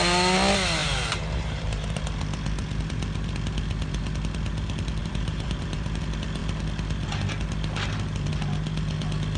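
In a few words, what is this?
chainsaw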